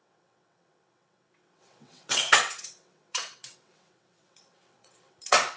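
Three short bursts of clatter, hard objects knocking and rattling together; the loudest comes about two seconds in and the last near the end.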